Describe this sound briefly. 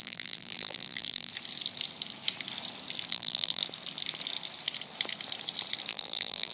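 Rainwater runoff flowing over a muddy dirt road and grass.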